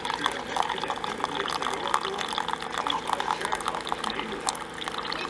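A single-serve coffee brewer dispenses a thin stream of coffee into a ceramic mug, making a steady trickling, splashing pour. A steady low hum runs underneath.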